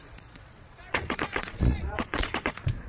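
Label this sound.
airsoft rifle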